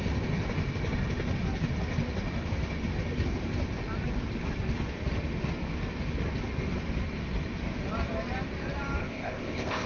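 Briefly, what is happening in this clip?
Passenger train hauled by a WAP-7 electric locomotive rolling slowly into the station on an adjacent track: a steady, continuous rumble, with indistinct voices over it now and then.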